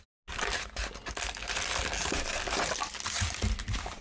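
A small cardboard box of trading-card packs being torn open and handled, with crackly crinkling of packaging and frequent small clicks and scrapes. The sound drops out briefly just after the start.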